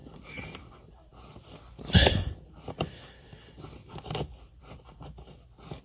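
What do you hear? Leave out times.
Hands and a screwdriver fumbling a screw into a car's blower motor resistor in a tight space behind the dash: faint scraping and small clicks on plastic.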